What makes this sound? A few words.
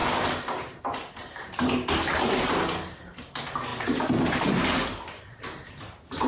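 hand weight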